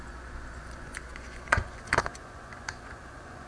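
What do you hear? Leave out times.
Scattered clicks of a computer mouse and keyboard.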